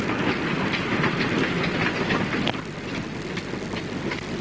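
Steam locomotive working out of sight, heard as a steady rough rushing noise with scattered sharp clicks, a little quieter after about three seconds.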